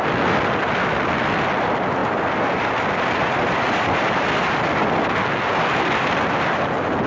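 Steady rushing wind on the microphone of a camera carried by a skier on a downhill run, with a short knock near the end.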